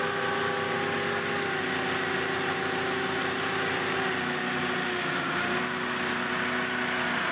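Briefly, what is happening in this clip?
Hovercraft engine running.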